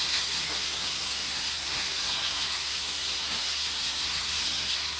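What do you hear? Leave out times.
Automatic sticky-hook assembly machine running.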